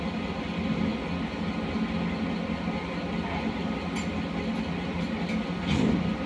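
Engine idling steadily, with a brief louder burst about five and a half seconds in.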